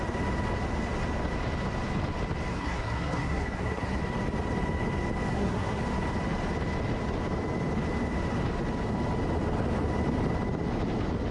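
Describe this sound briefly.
Turbine aircraft engines running: a steady, unbroken roar with a constant high whine on top.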